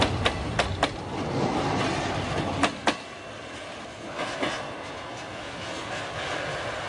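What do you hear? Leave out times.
Double-stack container train's wagons rolling past close by, a steady rumble with the wheels clicking and clattering over the rail joints.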